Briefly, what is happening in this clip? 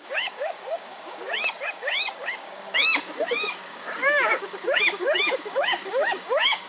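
A pack of spotted hyenas giggling and squealing.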